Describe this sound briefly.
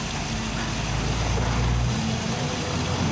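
Engine idling with a steady low hum.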